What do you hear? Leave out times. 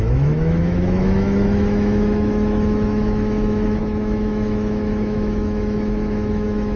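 Inside a light aircraft's cockpit, a steady rumble of propeller engine and wind.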